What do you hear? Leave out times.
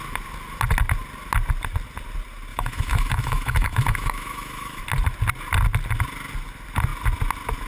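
Dirt bike engine running while riding a rough wooded trail, heard through a bike-mounted camera housing, with frequent irregular knocks, rattles and thumps as the bike goes over bumps and roots.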